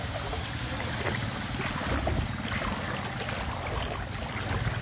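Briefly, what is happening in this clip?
Wind rumbling on the microphone over floodwater lapping and sloshing, with a few faint clicks.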